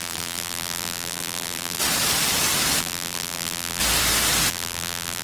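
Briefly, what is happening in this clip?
Steady rain falling in a storm, an even hiss of drops.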